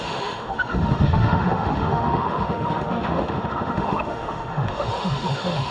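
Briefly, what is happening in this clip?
Scuba diver breathing through a regulator underwater.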